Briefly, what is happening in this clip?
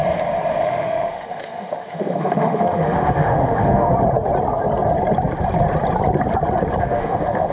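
Scuba diver breathing underwater through a regulator.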